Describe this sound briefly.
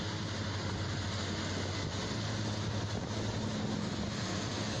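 Farm tractor's diesel engine running steadily under load as it pulls a ROC RT 1000 windrow merger through cut wheat, together with the machinery's steady noise.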